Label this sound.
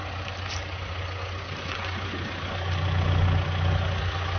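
backhoe engine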